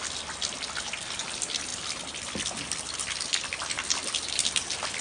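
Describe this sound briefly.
Water dripping and trickling onto the creek surface: many small drops and splashes over a steady hiss.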